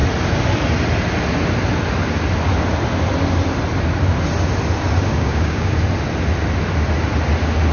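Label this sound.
road traffic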